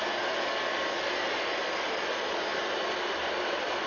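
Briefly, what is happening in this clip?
Liectroux LL-302 robot vacuum cleaner running on a tiled floor: a steady whirring of its suction fan and brushes as it drives about.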